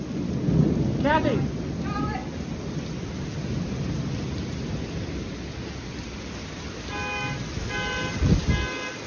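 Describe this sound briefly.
Heavy thunderstorm rain pouring on pavement, with thunder rumbling low underneath.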